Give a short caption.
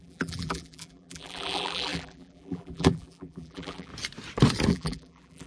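Handling noises on a kayak: light clicks, scrapes and a short rustle.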